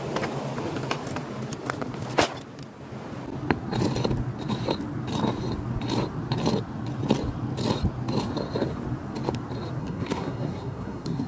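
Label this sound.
aluminium foil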